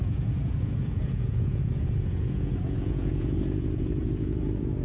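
Motorcycle engines running steadily, a loud, even low drone with no revving.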